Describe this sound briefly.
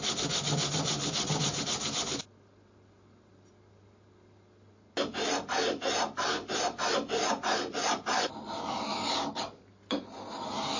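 Hand file rasping back and forth across the metal of a vise's movable jaw in several bursts of quick strokes, with short silent pauses between them; the last burst is quieter.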